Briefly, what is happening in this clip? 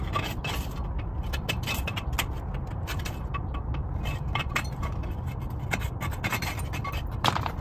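Scattered metallic clicks, clinks and scrapes of tools and parts being handled during a wheel bearing job.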